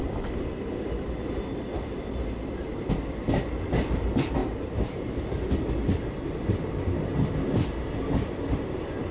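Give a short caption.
Express train running at speed, heard from an open coach doorway.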